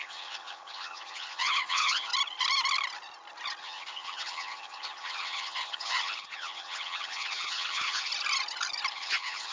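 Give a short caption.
LEGO Mindstorms NXT servo motors and plastic gear trains of a ball-sorting warehouse robot running, with high-pitched whirring and squeaking.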